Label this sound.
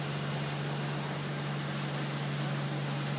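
boat engine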